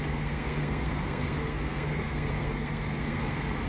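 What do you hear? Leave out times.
A Class 150 Sprinter diesel multiple unit heard from inside the carriage.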